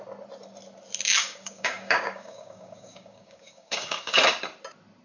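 Toy play-food pieces handled on a wooden cutting board: a handful of short scraping, clattering bursts at uneven intervals, the loudest cluster near the end.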